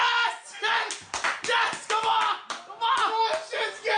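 A few sharp hand claps, about a second in, among loud excited voices.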